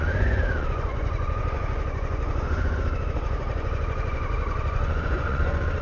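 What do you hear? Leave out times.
Harley-Davidson Pan America's 1250 cc V-twin running at low revs while the bike crawls at walking pace on the clutch, with a faint whine that rises and falls in pitch.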